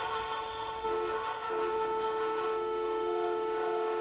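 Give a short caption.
A long, steady horn blast of two or more tones sounding together.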